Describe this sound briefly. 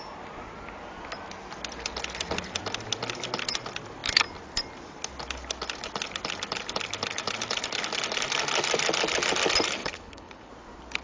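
Antique Singer Model 12K fiddle-base sewing machine being hand-cranked. It runs as a rapid, even clicking that speeds up and grows louder.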